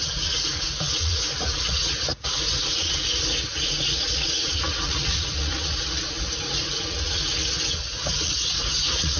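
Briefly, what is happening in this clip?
Bathroom faucet running steadily into a sink while a soapy sponge is squeezed and rubbed under the stream, the water splashing off it. The sound cuts out briefly a few times.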